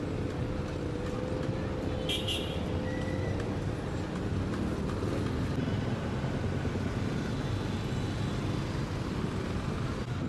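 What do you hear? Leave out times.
Street traffic: motorcycles and motorized tricycles running past.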